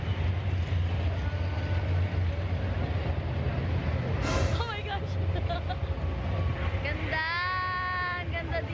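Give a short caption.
Busy outdoor theme-park ambience with a steady low rumble.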